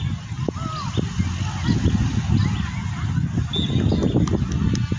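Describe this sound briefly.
Low rumble of wind and handling noise on a handheld microphone.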